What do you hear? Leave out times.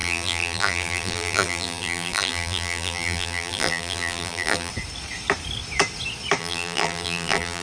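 Axe chopping into a standing tree trunk.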